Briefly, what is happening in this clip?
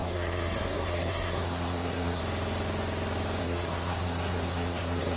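Whirlpool front-loading washing machine on its spin cycle: the drum spins at a constant speed with a loud, steady hum and whir.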